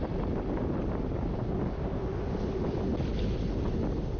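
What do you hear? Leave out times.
Wind buffeting the microphone of a bike-mounted action camera as it rides along, a loud, heavy low rumble.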